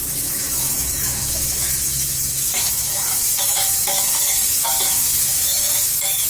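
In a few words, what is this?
frying pan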